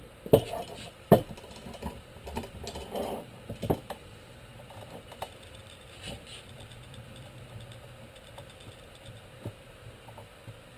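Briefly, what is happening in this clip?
Workshop handling sounds from clamping a glued plywood panel: scattered knocks and metallic clinks.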